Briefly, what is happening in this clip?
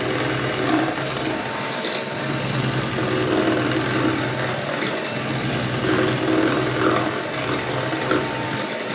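Hand-held electric mixer running steadily, its beaters whisking runny cheesecake batter in a stainless steel bowl.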